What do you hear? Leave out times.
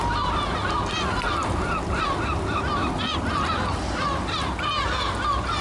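A flock of gulls calling, many short, overlapping, downward-sliding cries repeating throughout, over a low steady rumble.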